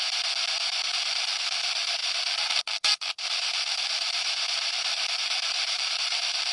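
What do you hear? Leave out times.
Loud, steady static hiss.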